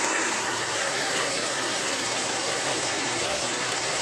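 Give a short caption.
Shop-built belt sander running, its electric motor and sanding belt humming steadily.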